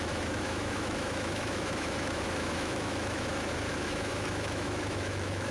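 Trail motorcycle engine running at a steady, low pace as it rides along a rough green lane, its pitch holding even with no big revs.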